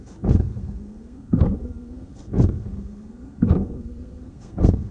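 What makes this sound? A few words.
windshield wiper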